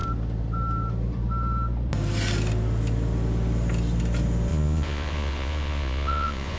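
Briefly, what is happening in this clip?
Deere 27D mini excavator's diesel engine running steadily.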